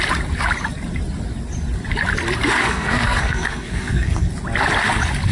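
Shallow water splashing and sloshing as a person wades through it and lowers a wire crab trap into it, in short bursts, with the loudest splash about two and a half seconds in.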